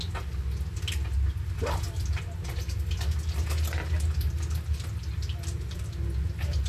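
Water dripping and lightly splashing with scattered small clicks, as a wet hand and a metal ladle move over a basin of leaves soaking in water.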